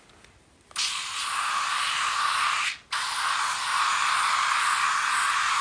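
Aerosol spray-on sunscreen can hissing in two long sprays. The first starts about a second in, and after a short break the second runs on.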